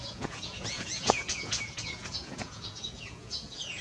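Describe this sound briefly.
Many small birds chirping and calling at once, quick high chirps and sweeps that keep overlapping.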